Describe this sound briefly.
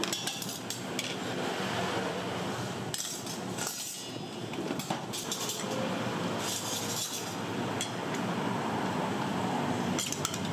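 Busy stall-kitchen clatter: metal ladles and utensils clinking and knocking against steel pots and china bowls and plates, many short sharp clinks over a steady background din.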